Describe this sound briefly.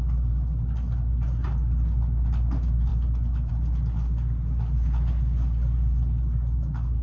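Steady low room hum, with faint scattered clicks and rustles over it.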